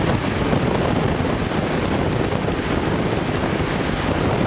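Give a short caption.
Tour boat under way.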